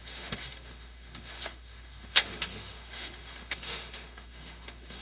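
Scattered clicks and knocks of plastic dashboard trim and wiring being handled and pried, with one sharp click about two seconds in. A steady low hum runs underneath.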